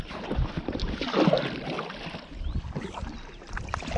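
Paddle strokes splashing in river water beside an inflatable kayak, with a louder splash about one and a half seconds in and wind rumbling on the microphone.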